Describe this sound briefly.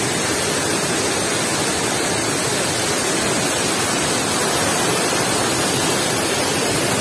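Waterfall water pouring over a rock ledge, heard close up: a loud, steady rush of falling and splashing water.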